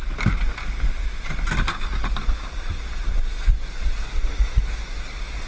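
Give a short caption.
Whitewater rapids rushing steadily, heard from a kayak, with a heavy low rumble and a few sharp knocks scattered through it.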